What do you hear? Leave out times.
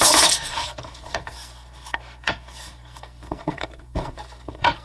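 Workbench handling sounds.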